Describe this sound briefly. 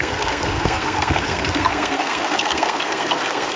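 Shallow river running over rocks and small rapids: a steady rush of flowing water.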